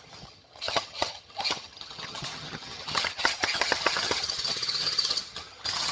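Airsoft guns firing in rapid bursts, a quick run of sharp clicking shots several a second that is densest about halfway through, mixed with footsteps running over the forest floor.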